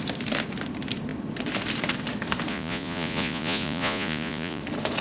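Paper wrapping of a flower bouquet crinkling and rustling as it is handled, in many small irregular crackles.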